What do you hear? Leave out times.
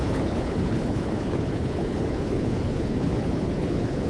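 Steady rushing noise, even in level throughout.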